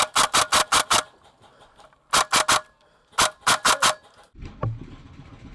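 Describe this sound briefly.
Airsoft rifle firing close to the microphone: a quick string of about seven rapid shots.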